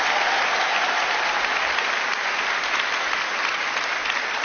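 Audience applauding, a dense steady clapping that slowly dies down.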